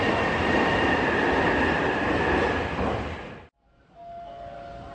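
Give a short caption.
A Nankai commuter train runs over the level crossing with the crossing bell ringing.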